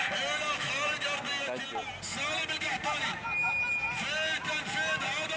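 Continuous human voice with gliding pitch and a few held notes, running without a break.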